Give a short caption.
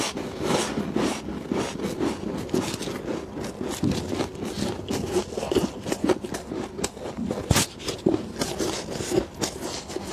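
Freezer frost crunching as it is bitten and chewed, along with gloved hands scraping frost off the walls of a chest freezer.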